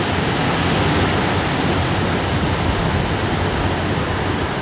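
Strong wind blowing steadily: a constant rushing hiss that neither rises nor falls.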